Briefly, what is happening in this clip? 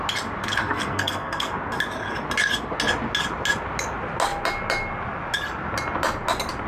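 A metal spoon scraping and tapping mayonnaise out of a stainless measuring cup into a bowl: an irregular run of quick metallic taps and clinks.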